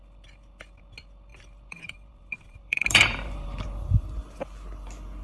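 A metal spoon clinks and scrapes again and again against a ceramic bowl as tofu is coated in breadcrumbs. About three seconds in comes a loud rustle and knocking as the phone is picked up and carried, with one low thump, and after that a steady hiss.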